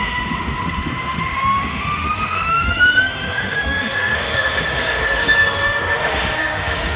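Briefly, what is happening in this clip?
Jet airliner engines spooling up.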